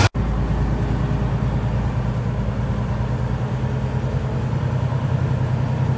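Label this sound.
engine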